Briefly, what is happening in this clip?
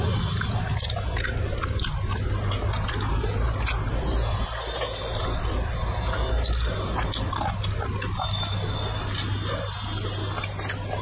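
Close-miked chewing and wet mouth sounds of two people eating rice with fish and chicken curry by hand, with many short, irregular smacks and clicks. A steady low hum runs underneath.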